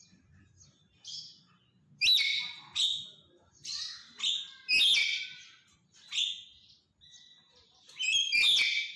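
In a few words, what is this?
parrot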